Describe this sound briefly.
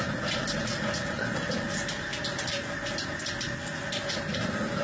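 Water running steadily from a Kangen water ionizer's spout, with a cat lapping at the stream in many small irregular clicks and splashes.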